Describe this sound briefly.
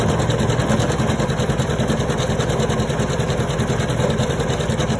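Computerized embroidery machine running steadily, its needle stitching rapidly and evenly through hooped fabric.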